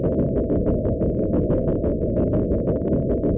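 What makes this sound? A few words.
rumble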